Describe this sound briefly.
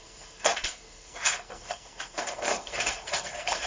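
Kitchen handling sounds: a plastic bottle poured into a bowl and ingredients worked on a countertop, heard as scattered short rustles and clatters at irregular times.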